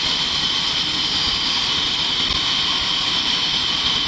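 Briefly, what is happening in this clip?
Large vertical band saw of a sawmill running, a steady high-pitched whine over a hiss, unchanging throughout.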